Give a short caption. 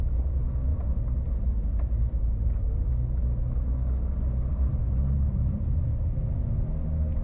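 Suzuki Jimny driving, with a steady low rumble of engine and road noise.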